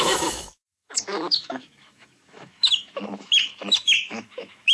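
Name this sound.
animal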